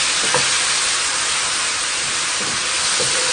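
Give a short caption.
Chicken and grated carrot sizzling in a frying pan with a splash of water in it, steady and hissing. A wooden spatula stirs through it, scraping and tapping against the pan at irregular moments.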